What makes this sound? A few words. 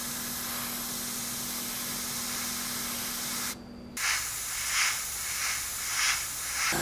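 airbrush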